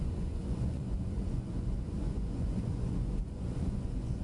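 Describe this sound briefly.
Cabin noise of a Boeing 737-700 on final approach with the flaps down: a steady low rumble of airflow and its CFM56 engines, with a steady hum running through it.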